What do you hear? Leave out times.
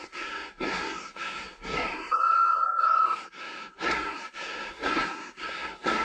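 Footsteps crashing and rustling through dry brush and juniper.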